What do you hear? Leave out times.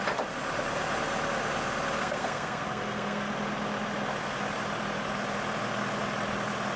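A New Holland four-cylinder turbo diesel running steadily in a backhoe loader while the backhoe boom and bucket are worked.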